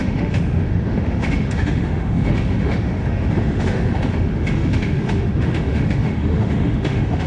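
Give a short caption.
Freight train rolling past: a steady heavy rumble of the cars with a rapid, irregular clicking of steel wheels over the rail joints.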